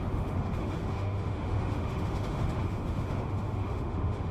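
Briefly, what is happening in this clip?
Rear-mounted Leyland 680 diesel engine of a double-decker bus, heard from the back seat inside the bus as it runs along at a steady pace.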